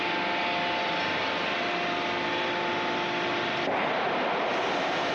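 Steady machinery drone in a forging shop, an even noise with several steady hum tones running through it, with no hammer blows. A single sharp click comes about three and a half seconds in.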